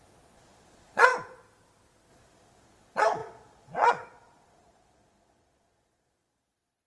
Maintenon, France - Dog barking
Again and again, the dog is barking everytime somebody passes here !